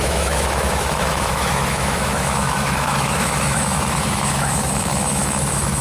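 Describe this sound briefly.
Light single-engine turbine helicopter, an AS350 Squirrel type, coming in low and landing.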